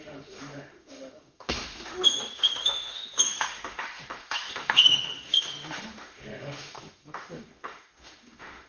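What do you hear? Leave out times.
Table tennis rallies: the celluloid-type ball clicking quickly off bats and the table in three bursts of play, with quieter pauses between points. Short high squeaks of shoes on the sports floor run through the faster exchanges.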